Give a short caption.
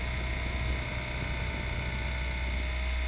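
Nine Eagles Kestrel 500 electric RC helicopter in flight, heard from its onboard camera: a steady high motor-and-gear whine over a strong low rumble.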